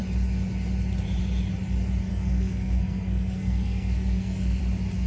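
Steady low hum and rumble with no speech.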